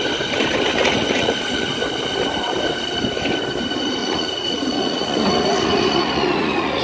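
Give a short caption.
Berlin S-Bahn electric train running past close by: rumbling wheel noise with several steady high whining tones.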